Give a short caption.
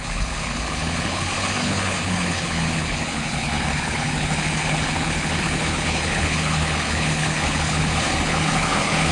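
First Great Western Networker Turbo diesel multiple unit running under power past the platform.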